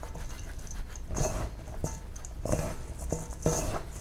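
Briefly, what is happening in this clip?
Hands rubbing and scrunching damp glutinous rice flour mixed with mugwort against a stainless steel bowl.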